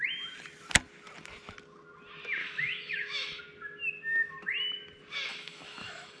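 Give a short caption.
Birds calling in a series of whistled phrases, the notes sliding up and down with harsher, scratchy parts between them, repeated several times.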